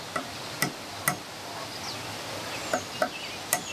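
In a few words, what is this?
hatchet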